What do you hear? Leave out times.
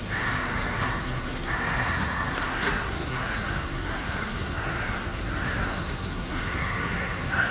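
Crows cawing over and over, harsh calls coming in runs of several with short pauses between the runs.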